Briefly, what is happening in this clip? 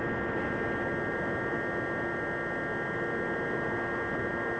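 Radio-controlled model airplane's motor whining steadily, heard from the camera on board, over a rush of air.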